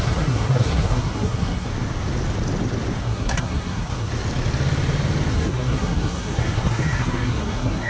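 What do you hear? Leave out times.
Kawasaki Z650's parallel-twin engine running steadily at low revs as the bike crawls and waits in slow city traffic, with the noise of surrounding cars.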